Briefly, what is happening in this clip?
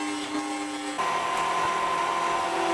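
Benchtop thickness planer running loud and steady, its cutterhead planing wooden boards, with a high motor whine.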